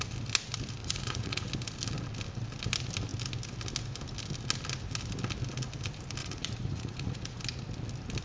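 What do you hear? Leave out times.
Wood logs burning in an open fireplace, crackling with frequent sharp pops and snaps over a steady low background.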